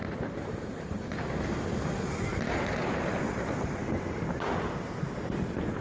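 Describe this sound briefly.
New Year's Eve fireworks and firecrackers going off all around: a continuous crackle of bangs near and far.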